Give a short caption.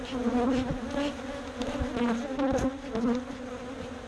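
Honeybees buzzing around an opened hive in a steady low hum, with scattered knocks and scrapes as hive boxes and frames are handled.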